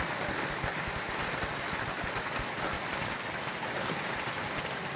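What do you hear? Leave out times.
Heavy hail falling, hailstones hitting the ground and leaves in a dense, steady clatter.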